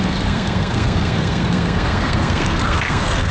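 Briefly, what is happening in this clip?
Steady low rumble of a bicycle rolling along a paved path, tyre and wind noise, with a few faint ticks.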